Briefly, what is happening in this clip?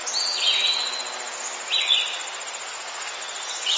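A steady, high-pitched insect trill, typical of crickets.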